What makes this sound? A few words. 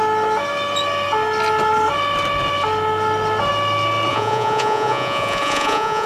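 siren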